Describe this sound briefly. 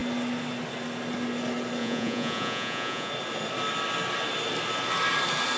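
N scale model freight train running on Kato Unitrack, its motor and wheels whirring.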